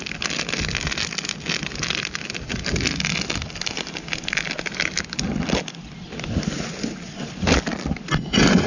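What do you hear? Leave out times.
Paper bag crinkling and rustling as hands dig into it, with a few sharp knocks, over faint background voices.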